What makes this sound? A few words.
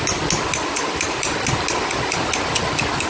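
clicks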